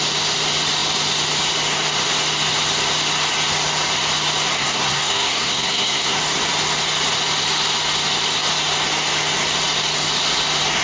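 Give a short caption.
Hot air rework station blowing a steady hiss of hot air onto a circuit board to reflow a chip's solder, over a steady low hum.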